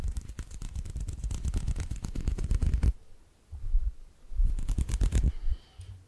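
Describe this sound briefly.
Hand sounds held right up against a microphone. First come quick, irregular finger taps and flutters with low thumps.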